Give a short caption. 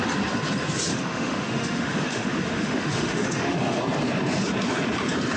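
Car cabin noise while driving slowly: a steady low rumble of tyres and engine, with scattered light clicks and ticks.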